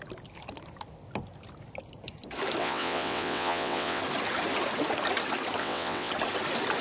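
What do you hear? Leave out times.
Edited nature ambience.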